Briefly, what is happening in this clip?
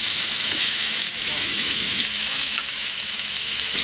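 Potato chunks sizzling in hot oil in an aluminium wok while a metal spatula stirs them, with scrapes and clicks of the spatula against the pan.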